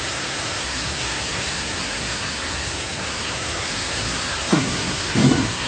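Heavy rain pouring down in a steady, dense hiss on foliage and paving. Near the end, two short louder sounds about a second apart rise above it.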